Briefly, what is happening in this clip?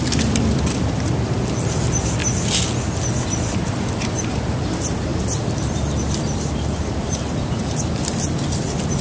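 Dry leaves and twigs rustling and crackling, with scattered light clicks and rattles of a chain-link fence as a person climbing on it reaches into a bush.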